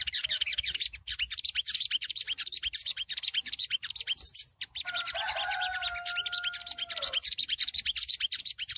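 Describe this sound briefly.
Olive-backed sunbird (sogok ontong) calling: a few scattered high chirps.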